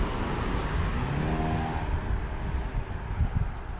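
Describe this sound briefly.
A car, a white SUV, driving past on a narrow paved road.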